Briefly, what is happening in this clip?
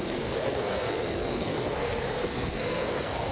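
Ski-Doo snowmobile running at a steady trail speed: a loud, even engine drone with a slight waver in pitch, mixed with the rush of wind over a helmet-mounted camera.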